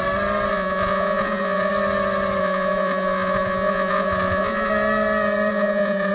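FPV drone's electric motors and propellers whining at a fairly steady speed, several motor tones sounding close together; the pitch steps up slightly about four and a half seconds in.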